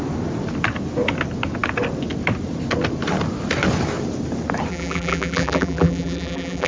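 Keys typed on a computer keyboard, clicking irregularly. Near the end a short, louder burst of hissing noise starts suddenly and fades out.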